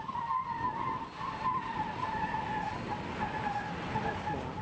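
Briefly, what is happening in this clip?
Recovery trucks' engines running as they tow wrecked banger cars past.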